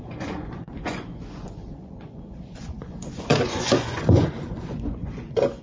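Scattered clicks and rustles, with a cluster of knocks about three seconds in that ends in one sharp thud.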